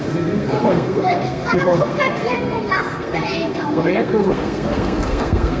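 Indistinct voices of several people talking, with no clear words, and a short low thump near the end.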